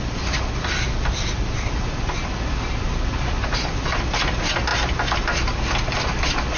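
Hallicrafters TW1000 tube radio being tuned in search of a signal: a steady low hum and hiss, with a run of quick clicks and crackles about halfway through.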